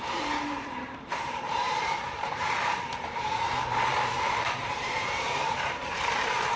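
Toy remote-control car driving over a concrete floor: its small electric motor and gears whine steadily, starting about half a second in.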